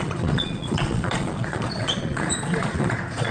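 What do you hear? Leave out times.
Table tennis rally: the plastic ball clicking off the bats and the table in quick succession, some hits with a short high ping.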